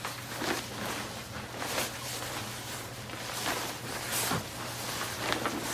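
Rustling of a waterproof poncho's fabric being pulled and smoothed into place, a string of soft irregular swishes.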